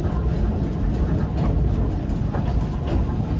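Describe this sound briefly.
Passenger train running along the track, heard from inside its rear observation carriage: a steady low rumble and rattle of wheels and carriage, with a few faint clicks.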